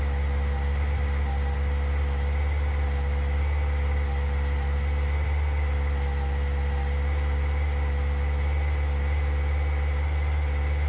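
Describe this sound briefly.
Yamaha XJR1300 air-cooled inline-four idling steadily, being run to use up the fuel left in its carburettors.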